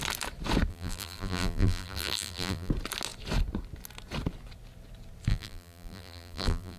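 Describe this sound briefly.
Slime being squeezed, stretched and folded in the hand, giving irregular wet crackles and sharp pops as air pockets burst.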